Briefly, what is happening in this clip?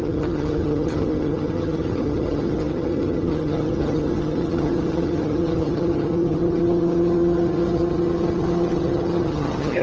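Honda CBR650F's inline-four engine running at a high steady cruise, with wind noise on the microphone.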